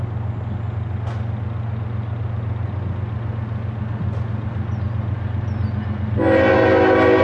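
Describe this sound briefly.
Norfolk Southern GE ES44AC diesel locomotive approaching, its engine's low steady drone building. Its multi-chime air horn sounds a long, faint blast in the distance.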